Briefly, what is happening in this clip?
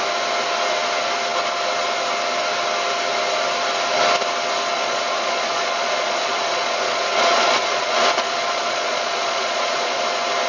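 Steady rushing air of a spray booth with a faint steady hum, broken a few times by short, louder hisses of a gravity-feed spray gun spraying white paint.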